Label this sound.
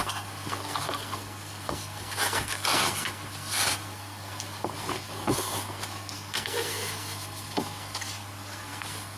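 packaging handling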